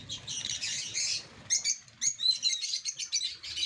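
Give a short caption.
A flock of caged African lovebirds chirping together in a dense, continuous high-pitched chatter.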